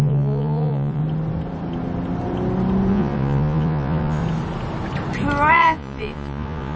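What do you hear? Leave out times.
Tuned BMW M235i's turbocharged straight-six accelerating hard.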